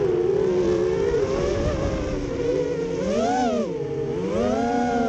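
QAV210 racing quadcopter's brushless motors and propellers whining on a 4S battery, heard through the onboard GoPro Session, the pitch swinging up and down with the throttle: a sharp rise and fall about three seconds in, then another climb near the end.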